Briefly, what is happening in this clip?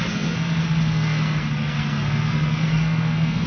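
Heavy farm diesel engines running as a Claas Jaguar forage harvester and tractors drive past on a road, a steady low hum.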